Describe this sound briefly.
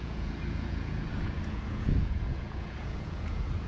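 Wind buffeting the microphone, a steady low rumble.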